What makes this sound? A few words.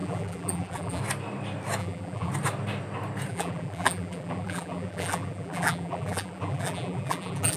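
fruit peeling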